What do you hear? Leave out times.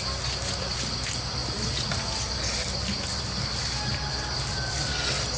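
Insects chirring in a steady high-pitched drone, with scattered clicks and knocks.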